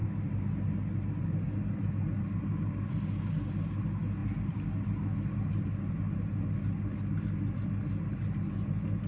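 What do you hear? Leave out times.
Steady low motor hum, like a fan running, with scattered small clicks and taps.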